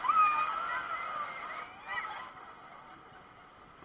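Rushing whitewater around an inflatable raft, with excited high-pitched shrieks and laughing voices from the riders. The water noise dies away about two and a half seconds in as the raft reaches calm water.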